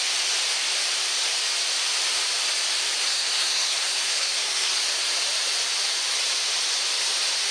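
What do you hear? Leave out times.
Sgwd yr Eira waterfall: the steady rush of falling water and spray.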